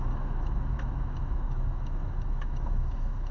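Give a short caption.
Car cabin noise while driving slowly: a steady low rumble of engine and road heard from inside the car.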